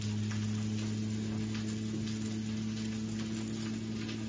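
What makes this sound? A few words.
pouring water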